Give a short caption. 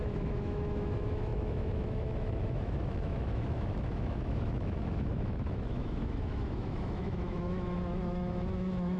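ROK Shifter kart's 125cc two-stroke engine at full racing speed, heard from onboard.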